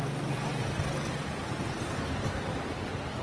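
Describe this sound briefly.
Midtown city street traffic: a steady low rumble of vehicle engines and tyres with general street noise.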